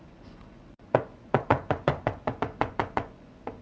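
A quick run of about a dozen light, sharp knocks, roughly six a second, then one more near the end: a small hard-plastic toy figure tapped or hopped on the toy playset's floor.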